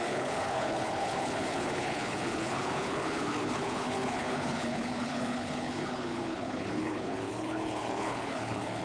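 Several winged sprint cars racing together, a dense steady engine drone whose pitches waver up and down as the drivers get on and off the throttle.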